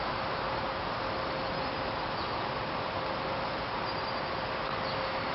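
Steady faint outdoor background hiss with a faint steady hum under it, and one short click about four and a half seconds in.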